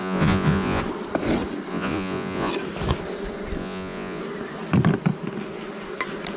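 Honey bees buzzing steadily over an open hive, with intermittent clicks and scrapes of a metal hive tool scraping burr comb off the wooden frame top bars. One sharp knock about five seconds in.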